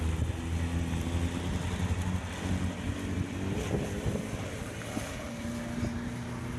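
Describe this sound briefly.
600cc Jedi single-seater hillclimb car's engine running as the car takes a hairpin.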